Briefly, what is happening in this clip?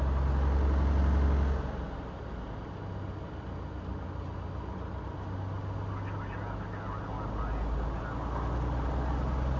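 Van's RV-10's six-cylinder Lycoming piston engine and propeller running at taxi power, heard from inside the cabin.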